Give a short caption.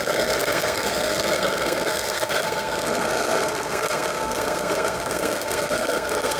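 1/8-inch E6010 stick electrode arc welding an uphill open root pass on small steel pipe.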